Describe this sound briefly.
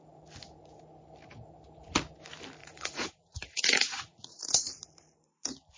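Thick slime being squeezed, poked and stretched by hand: irregular sticky crackles, pops and squelches.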